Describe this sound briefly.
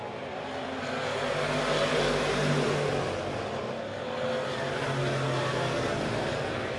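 Several dirt-track Sport Mod race cars running hard around the oval, their engines overlapping.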